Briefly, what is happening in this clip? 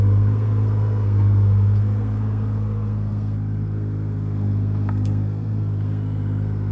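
JCB 8018 mini excavator's diesel engine running steadily. Its note swells and dips with the hydraulic load as the boom digs and the machine shifts on its tracks, with a few short knocks of the bucket and steel.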